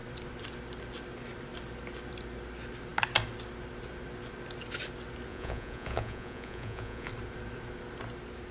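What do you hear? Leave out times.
A person eating: chopsticks and a spoon clicking and tapping against plastic takeout containers and a bowl, with soft chewing. The clicks are scattered.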